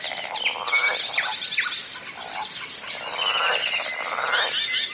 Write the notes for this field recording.
made during a late May night time field recording excursion to the Rapina Polder